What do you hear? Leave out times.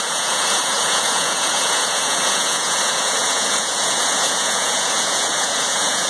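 Small woodland waterfall cascading down over rocks: a steady, unbroken rush of water.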